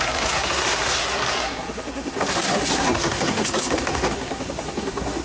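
Automatic submachine-gun fire in rapid bursts, heavier from about two and a half seconds in and thinning out near the end.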